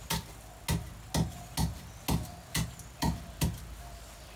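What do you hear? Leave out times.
Wooden pestle pounding garlic cloves in a wooden mortar.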